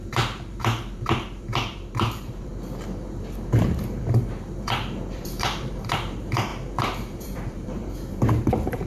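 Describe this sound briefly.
Kitchen knife cutting through a zucchini and knocking on a wooden cutting board, a sharp knock with each slice. The slices come in runs of quick cuts with short pauses between.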